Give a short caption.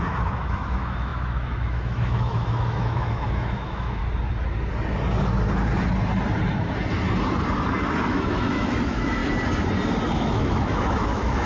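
Jet airliner engine noise: a steady, loud rush with a deep rumble underneath.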